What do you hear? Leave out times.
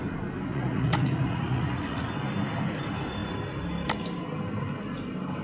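Computer mouse clicking.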